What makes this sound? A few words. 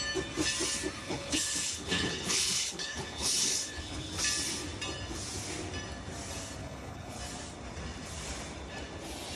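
steam locomotive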